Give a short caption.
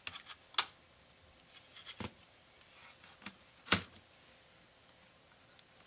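Irregular clicks, taps and knocks of small plastic and metal laptop parts being handled during disassembly, with a few louder clacks.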